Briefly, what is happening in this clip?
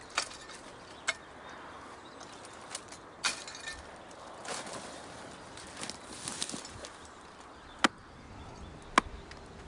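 Billhook chopping into the base of hedge stems.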